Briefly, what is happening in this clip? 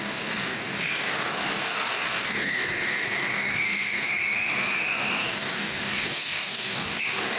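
CNC metal-spinning lathe forming a 1/8-inch aluminum blank over a mandrel with a roller tool: steady machine noise.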